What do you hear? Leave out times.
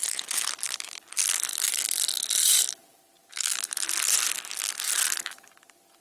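Small marbles rattling inside a hard clear plastic container shaken by hand, in short bursts of shaking separated by brief pauses.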